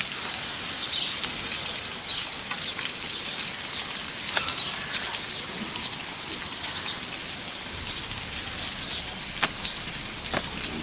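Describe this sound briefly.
Steady high-pitched insect chirring.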